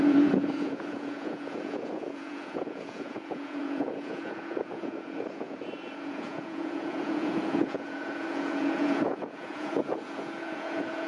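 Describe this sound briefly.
Jet airliners idling and taxiing on an airport apron.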